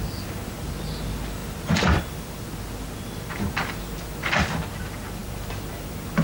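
About five separate sharp clicks or knocks at irregular spacing, a second or two apart, the loudest about one and a half seconds in.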